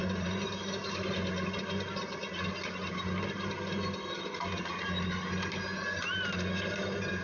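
JCB 3DX backhoe loader's diesel engine running steadily while the backhoe arm works, with occasional short knocks from the arm and bucket.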